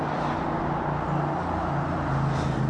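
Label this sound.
road traffic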